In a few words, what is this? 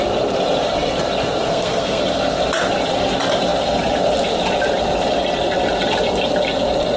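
gas burner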